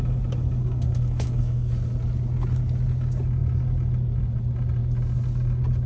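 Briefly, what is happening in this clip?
A car's engine and tyre noise on a snow-covered road, heard from inside the cabin as a steady low rumble.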